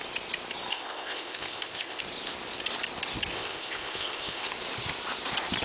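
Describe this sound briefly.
Welsh cross pony walking on gravel: uneven crunching hoofbeats and clicking stones.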